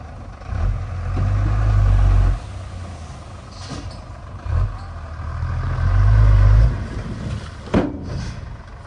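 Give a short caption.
Diesel dump truck engine revving in surges while tipping a load of dirt.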